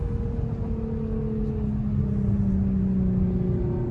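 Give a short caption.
Nissan GT-R's twin-turbo V6 heard from inside the cabin, its note rising under hard acceleration.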